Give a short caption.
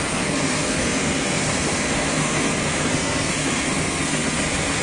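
Steady cockpit noise of a Boeing 737-800: a constant hum and rush from the running aircraft systems.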